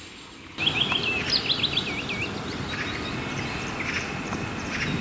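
Several small songbirds singing and chirping over a steady low background noise. The whole sound gets suddenly louder just under a second in.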